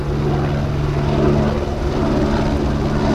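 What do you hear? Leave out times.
Helicopter flying overhead with a water bucket slung on a long line: a steady rotor and engine hum.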